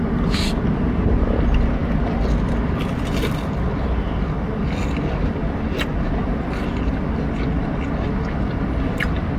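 Chewing of crunchy fried mac-and-cheese bites (Burger King Mac N Cheetos), with a few faint crunches and mouth clicks, over a steady low hum in a car cabin.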